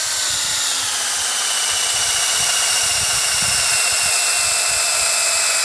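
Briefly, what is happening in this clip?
Cordless drill running an auger bit into a maple trunk.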